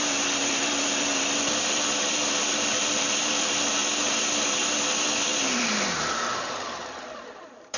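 Countertop blender running steadily at full speed, blending pomegranate seeds and beetroot pieces into juice. About six seconds in it is switched off and the motor spins down, its pitch falling as the sound dies away. A short knock near the end.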